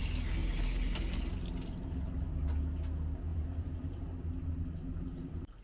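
Tap water running into a steel sink while eggs are washed, with a low steady hum underneath; the flow stops suddenly about five and a half seconds in.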